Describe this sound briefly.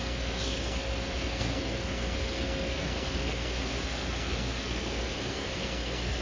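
Steady hiss and low hum of factory machinery in a food-processing retort hall.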